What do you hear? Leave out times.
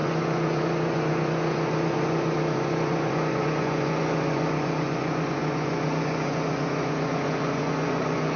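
Wood-Mizer LT15 portable band sawmill running at a steady speed as its band blade cuts along a dry eastern red cedar log.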